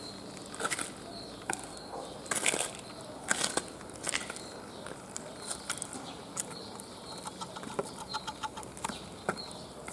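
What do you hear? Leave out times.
Hard platform high heels knocking and scraping on gritty concrete and loose gravel, as irregular sharp clicks from steps and shifting feet. Behind them, a small bird gives a short high chirp over and over at a steady pace.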